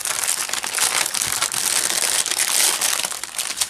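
Clear plastic packaging crinkling as it is pulled open by hand around a bundle of small plastic bags of diamond-painting drills, dying down near the end.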